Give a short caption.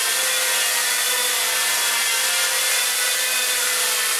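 Corded handheld power carving tools, angle-grinder-type, cutting into log wood. The motor whine keeps dipping and recovering in pitch as the cutters bite and ease off, over a steady hiss of cutting.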